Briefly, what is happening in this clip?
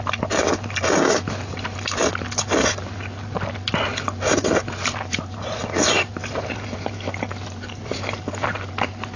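Close-miked slurping and chewing of glass noodles in hot and sour soup: short wet slurps as strands are sucked in and chewing bites at irregular intervals.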